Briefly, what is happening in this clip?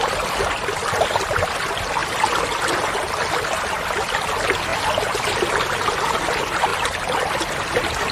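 Shallow stream flowing over rocks, a steady babble and trickle of water that holds the same level throughout.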